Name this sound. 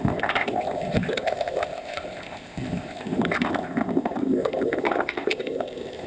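air bubbles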